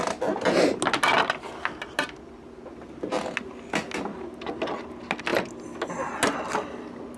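Scattered clicks and rattles of metal BNC connectors and coaxial cables being unplugged and handled, over a faint steady hum.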